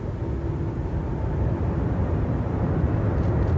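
Boeing 747's four jet engines at takeoff power: a deep, steady rumble that grows gradually louder.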